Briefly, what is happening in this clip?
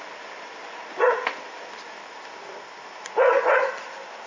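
Standard poodle barking in short barks.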